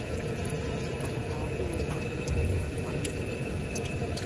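Knife cutting fried pempek fish cakes on a wooden cutting board: a few light, sharp taps of the blade on the board, with a dull bump a little past halfway, over a steady low background rumble.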